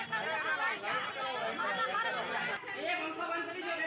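Speech only: several people talking over one another in a room, with overlapping voices and no pause.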